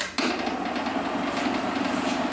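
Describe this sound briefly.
A knock.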